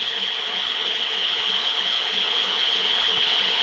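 KitchenAid Heavy Duty stand mixer running, its wire whisk beating egg whites into meringue: a steady high whine with a regular beat about three times a second.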